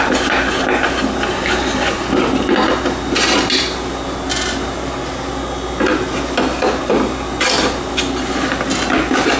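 Irregular clicks, taps and light knocks from a screwdriver and hard plastic housing parts being handled during the disassembly of a robot vacuum's dirt-disposal base, with a brief scrape about halfway through.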